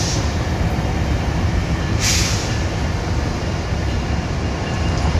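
Metrolink commuter train pulling out: the diesel locomotive's engine runs with a steady low rumble as it passes and moves away. There are two short hisses, one right at the start and one about two seconds in.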